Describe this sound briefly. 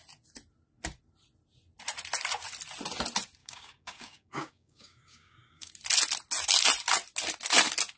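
Plastic wrapper of a Prizm football card pack crinkling and being torn open, in two spells.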